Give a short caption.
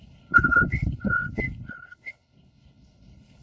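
Songbirds singing in the trees.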